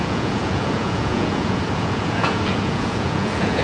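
Steady low rumble and hiss of room background noise, with one faint click about two and a half seconds in.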